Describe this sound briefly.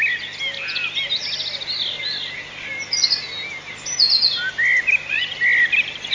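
Dawn chorus of several songbirds: overlapping chirps, whistles and quick trills, with a faint steady low hum beneath.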